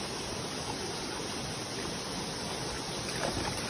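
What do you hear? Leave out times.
Shallow rocky river flowing over stones, a steady even rush of water.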